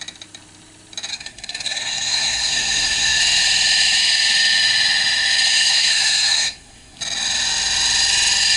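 Steel woodcarving gouge being ground on a diamond disc spun by an electric drill at low speed: a steady rasping hiss with a high whine. It builds from about half a second in and drops out briefly around six and a half seconds in.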